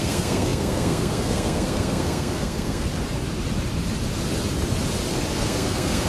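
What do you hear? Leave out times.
Ocean surf breaking.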